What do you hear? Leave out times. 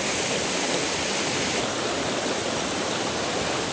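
Stream water rushing steadily, with no break and no distinct splashes.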